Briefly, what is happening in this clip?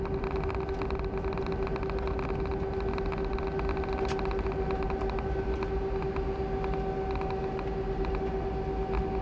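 Cabin noise of an Airbus A319 taxiing: a steady engine hum and rumble with a constant mid-pitched tone.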